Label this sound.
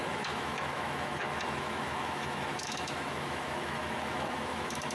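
ratchet wrench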